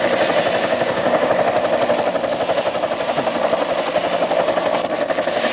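Helicopter in flight: the rotor's rapid, steady chop over the engine's drone.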